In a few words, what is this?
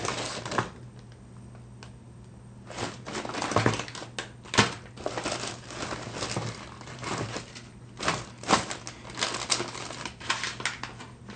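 plastic bag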